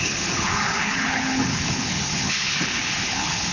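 Loud, steady hissing rush of forge-shop machinery at a closed-die forging hammer, with a few faint held tones over it and no separate hammer blows standing out.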